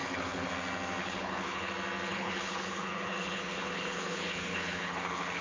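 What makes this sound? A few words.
ultralight aircraft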